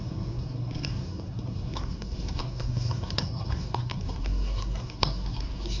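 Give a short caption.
A baby macaque chewing and biting fruit: many small, irregular clicks of mouth and teeth over a low steady hum.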